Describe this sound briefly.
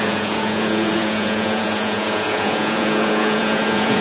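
Glass-processing machinery running: a continuous whirring noise over a low steady hum.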